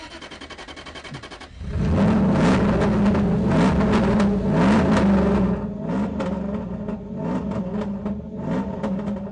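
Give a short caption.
Bowler Nemesis rally car engine revving hard, its pitch rising and falling as it is driven.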